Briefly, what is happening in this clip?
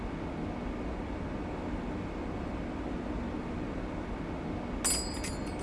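Steady low ambient hum of a quiet room, with a few scattered light clicks and clinks.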